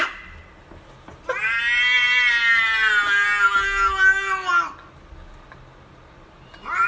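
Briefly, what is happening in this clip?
Domestic cat giving long, drawn-out meows, three in all.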